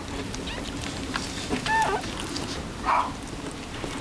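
A newborn Mame Shiba puppy gives a faint, short squeak about two seconds in, amid soft sniffing and rustling from the mother dog nosing it in the bedding.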